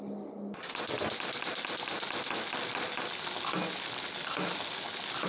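Food sizzling in a hot frying pan, starting suddenly about a second in: a dense rapid crackle of oil that thins out into scattered louder pops.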